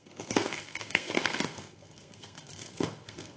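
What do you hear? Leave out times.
Bubble wrap and cardboard packaging being handled and unwrapped.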